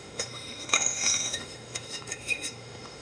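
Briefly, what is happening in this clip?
Metal fork scraping and clinking against a stoneware bowl as it scoops up leftover creamy pasta sauce.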